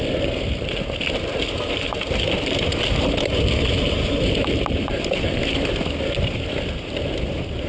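Mountain bike riding fast down a forest dirt trail: wind rumbling on the microphone over the tyre noise on the dirt, with sharp clicks and rattles from the bike over bumps, several of them between about one and a half and five and a half seconds in.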